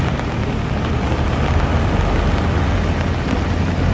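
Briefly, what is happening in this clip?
Heavy diesel trucks passing slowly one after another over a wet, potholed road: engines running with a steady low hum that swells as each truck draws near, over constant tyre noise on the wet surface.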